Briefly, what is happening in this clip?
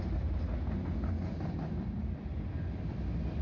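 Cars of a mixed freight train rolling past: a steady noise of steel wheels on rail with clickety-clack over the joints, made by gondolas, tank cars and boxcars in turn.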